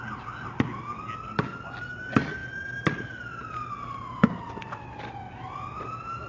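An emergency vehicle siren, a fast warbling yelp that switches about half a second in to a slow wail rising and falling in pitch. Several sharp knocks sound over it.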